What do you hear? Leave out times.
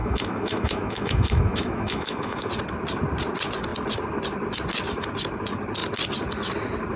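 Fingers tapping on the screen of the phone that is doing the recording, heard close through its own microphone.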